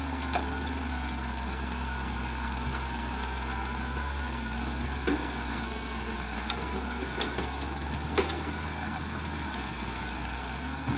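Diesel engines of a wheeled excavator and a Massey Ferguson tractor running steadily. A few short sharp knocks stand out: about half a second in, near the middle and about two thirds through.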